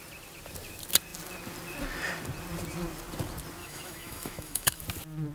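A flying insect buzzing steadily with a slightly wavering pitch, and a few sharp clicks, the loudest about a second in.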